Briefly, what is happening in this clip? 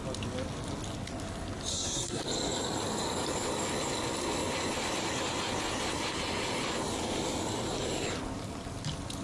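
Eggs sizzling on a flat-top griddle.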